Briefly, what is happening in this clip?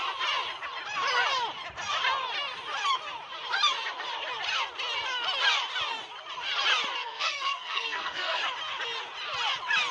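A large colony of gulls calling continuously, many birds at once, their short rising and falling calls overlapping in a dense chorus.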